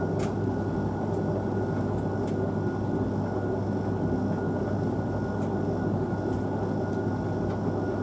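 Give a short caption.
Two tumble dryers, a Blomberg TKF8451 and a Hoover VHV68C, running on a timed dry programme: a steady motor-and-fan hum and rush of the turning drums, with scattered light clicks of items knocking inside the drum.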